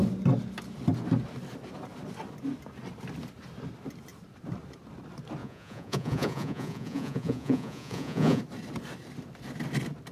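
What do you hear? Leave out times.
Old car carpet being pulled and ripped out of the floor, with irregular rustling, scraping and knocks.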